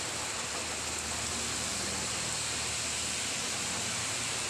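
Heavy rain pouring down on a vehicle, heard from inside it as a loud, steady hiss of water on the roof and windows.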